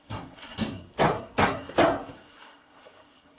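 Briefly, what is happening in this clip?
Irregular knocks and bumps, coming in clusters of a few strokes, as a sewer inspection camera's push cable and head are fed along a drain line and strike the pipe.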